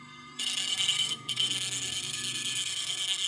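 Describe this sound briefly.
Homemade two-MOSFET inverter's high-voltage output arcing under a 1500 W load: a faint steady hum and whine.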